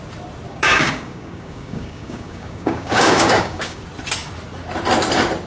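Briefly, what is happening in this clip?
LPG torch burner firing steadily into a clay flower-pot furnace while it melts aluminium.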